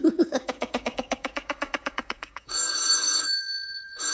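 A fast run of clicks, about ten a second, fading out over two and a half seconds, then an electric doorbell ringing twice in short rings.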